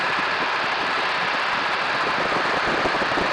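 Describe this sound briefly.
Biplane in flight: a loud, steady rush of slipstream wind mixed with engine noise, heard during a high-speed dive and pull-up.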